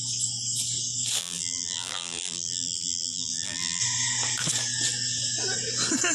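Insects chirring steadily at a high pitch over a low hum. Two short noisy bursts come near one and a half seconds in, a sharp click about four and a half seconds in, and a brief wavering sound near the end.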